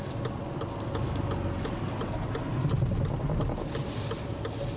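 A car's turn-signal indicator ticking steadily at about three ticks a second over the low rumble of the engine idling, with the rumble swelling briefly about three seconds in.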